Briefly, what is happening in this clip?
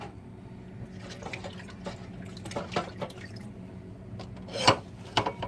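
Washing up at a kitchen sink: water splashing and dripping as a stainless steel strainer is rinsed, with sharp clatters of metal and plastic dishware against the sink.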